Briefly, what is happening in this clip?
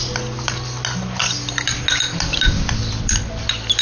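A metal spoon scraping thick peach chutney out of a glass bowl into another glass bowl, with a quick irregular run of sharp clinks of spoon against glass.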